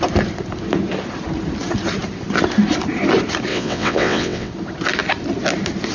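Handling noise from a clear plastic kit sleeve and cross-stitch materials being moved and rustled: a few sharp clicks and taps, rustling in the middle, and a cluster of clicks near the end.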